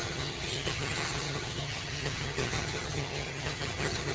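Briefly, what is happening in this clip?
Covered hopper cars of a freight train rolling past close by: a steady rumble of steel wheels on rail with clickety-clack.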